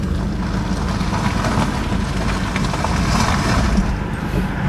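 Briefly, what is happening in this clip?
Car running, heard from inside the cabin: a steady low engine and road rumble.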